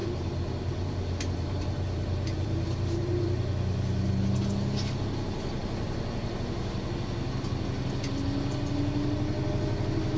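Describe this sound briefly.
KiHa 182-501 diesel railcar's DML30HSJ engine running steadily.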